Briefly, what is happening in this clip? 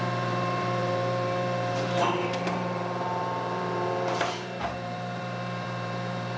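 1943 metal planer running, its table traversing a cast-iron straight edge under the cutting tool with a steady mechanical hum made up of several fixed tones.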